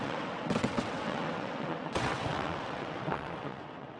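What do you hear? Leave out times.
Aerial fireworks display.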